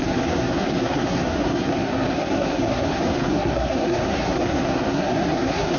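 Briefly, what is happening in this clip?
Diesel engine of a JCB 3DX backhoe loader running steadily under load while its hydraulic backhoe arm swings and digs mud.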